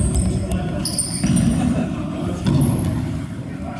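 Futsal players' shoes squeaking on a sports-hall court floor, several short high squeaks, amid players' shouts and the thud of the ball, all echoing in the hall.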